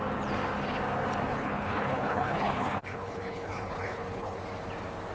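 Outdoor railside background: a steady hum with a low drone that cuts off abruptly about two and a half seconds in, followed by a quieter steady hum with a few faint bird chirps.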